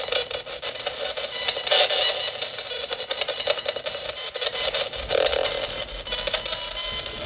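Nanocom Coffin Edition spirit radio sweeping through stations: a fast, choppy stream of static and clipped snatches of broadcast sound.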